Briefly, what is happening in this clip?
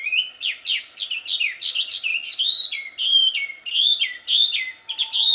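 Chinese hwamei (wambi) singing loudly: a rapid, varied stream of rich whistled phrases in two long bouts.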